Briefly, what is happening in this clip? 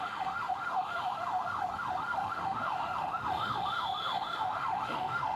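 Emergency vehicle siren sounding a fast yelp.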